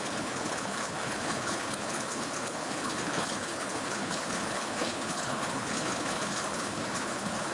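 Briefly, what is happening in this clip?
Heavy storm downpour pelting the roof overhead in a steady, loud, dense patter.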